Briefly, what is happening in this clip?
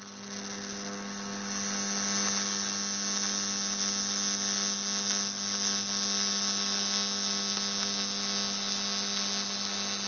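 AC TIG welding arc on aluminium pipe: a steady electric buzz with hiss.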